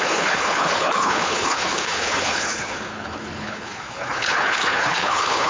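A bunch of road racing bicycles rushing past: tyres hissing on the asphalt. The noise sags about two and a half seconds in while the road is empty, then returns about a second and a half later as the next group sweeps by with a run of quick clicks.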